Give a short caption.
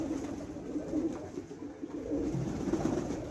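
A flock of fancy pigeons cooing, many overlapping coos going on together without a break.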